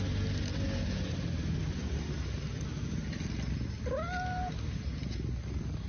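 Cat giving one short meow about three and a half seconds in, rising in pitch and then holding, over a low steady rumble.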